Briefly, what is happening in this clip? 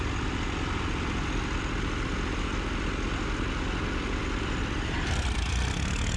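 Several diesel farm tractor engines running together while the tractors stand in a line, a steady mechanical din.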